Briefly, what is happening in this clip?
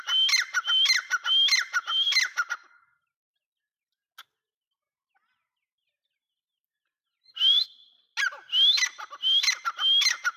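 Grey francolin calling loudly.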